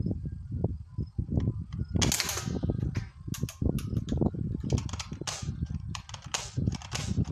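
Airsoft AR-15 rifle firing on semi-automatic: a quick, uneven string of sharp shots a fraction of a second apart.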